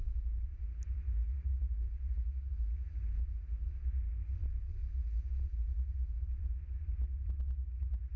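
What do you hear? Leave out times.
Low, steady rumble of a car driving, picked up by a camera mounted on its bonnet.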